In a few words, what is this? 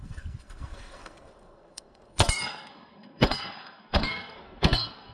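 pistol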